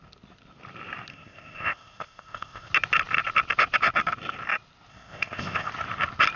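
Baitcasting reel clicking in two rapid runs of ticks, about ten a second, while a hooked fish pulls hard on the line.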